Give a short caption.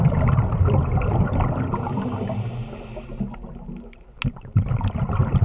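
Scuba diver breathing through a regulator underwater: a hiss on each inhale.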